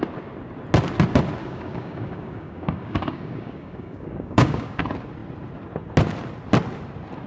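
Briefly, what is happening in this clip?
Aerial firework shells bursting one after another at irregular intervals, roughly twenty sharp bangs, each trailing off in echo, over a continuous background rumble.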